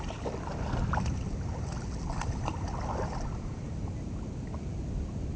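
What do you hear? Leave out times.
Wind buffeting the microphone.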